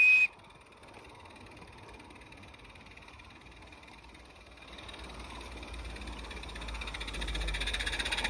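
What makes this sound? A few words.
steam locomotive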